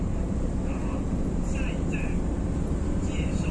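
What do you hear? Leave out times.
City bus running along the road, heard from inside the cabin: a loud, steady low drone of engine and road noise, with a few low engine tones that shift slightly as it drives.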